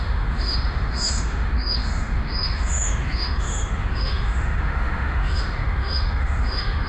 path of seasons, forest, piramida - hightone bird